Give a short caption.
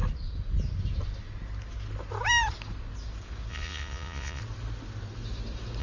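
Cat meowing: two long, drawn-out meows.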